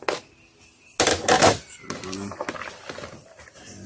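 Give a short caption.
Light clicks and knocks of seasonings being dropped in with the fish.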